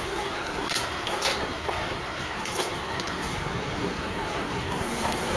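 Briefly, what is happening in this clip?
Bicycle rolling along a paved trail.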